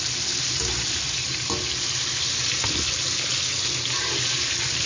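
Flour-coated shrimp deep-frying in hot oil in a wok: a steady sizzling hiss, with a couple of brief sharp clicks.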